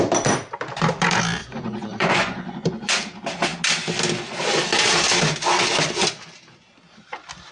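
Handling clatter: a plastic router case and screwdriver knocking on a wooden desk, then a denser rattle of plastic antennas and small screws going into a metal tin, loudest about four and a half to five and a half seconds in.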